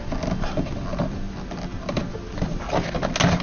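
MaxxFan's plastic insect screen being worked loose from its ceiling frame by hand: light plastic rubbing and tapping, with one sharp snap about three seconds in as the screen comes free of its clips.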